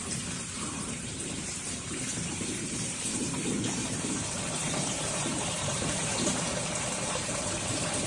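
Water being poured from a bucket into the plastic water tank of a 38-litre Hindware air cooler: a steady pour of water into the filling tank, growing louder about three seconds in.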